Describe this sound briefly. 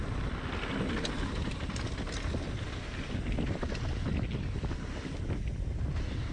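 Wind buffeting the microphone of a handlebar-view action camera during a mountain-bike descent, over the rumble of knobby tyres on a dry dirt trail. Many brief clatters come from the bike over bumps.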